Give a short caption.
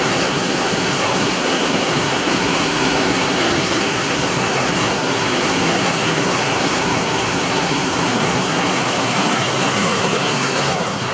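Steady engine and rotor noise of a helicopter in flight, heard from inside the cabin.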